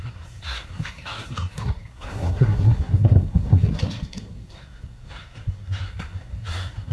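Pug and French bulldog puppies panting and growling as they play over a toy, in quick repeated breaths, loudest from about two and a half to four seconds in.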